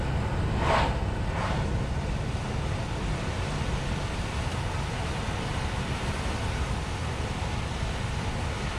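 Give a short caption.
A truck driving along: the engine and road noise make a steady low drone.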